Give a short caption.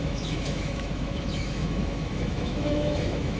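KSF C151B electric metro train heard from inside the car, running with a steady rumble of wheels on rail and faint motor tones.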